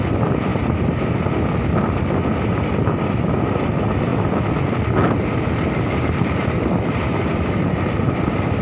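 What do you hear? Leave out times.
Steady wind rush on the microphone of a moving motorbike, with the bike running underneath.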